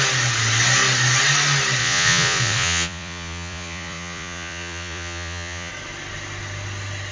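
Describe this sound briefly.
Renault Trafic 1.6 dCi four-cylinder diesel engine held at about 3,000 rpm to clear its freshly cleaned DPF. It runs steadily as heard from the cab.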